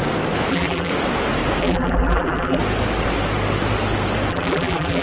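Creek water rushing over a rocky riffle, a steady full hiss, with a low rumble joining about one and a half seconds in.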